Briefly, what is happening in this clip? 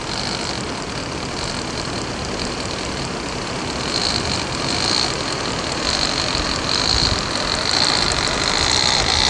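Small electric motor and gearbox of a radio-controlled micro crawler whining as it drives through snow.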